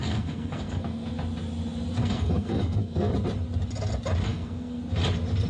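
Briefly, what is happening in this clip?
SANY SY205C excavator digging into weathered rock: the diesel engine drones steadily under load while the bucket scrapes and knocks against the rock in scattered clanks.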